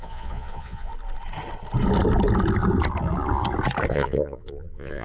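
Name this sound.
scuba bubbles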